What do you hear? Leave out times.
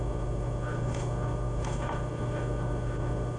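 Computer keyboard keystrokes in short irregular runs, with a mouse click or two, over a steady low electrical hum.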